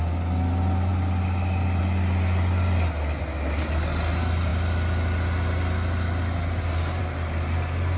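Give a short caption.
Farm tractor's diesel engine running as it reverses and tips a trailer load of silage.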